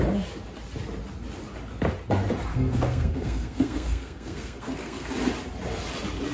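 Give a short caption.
A cardboard box and its plastic-wrapped packaging being handled: irregular rustling, scraping and small knocks as the flaps are pulled back.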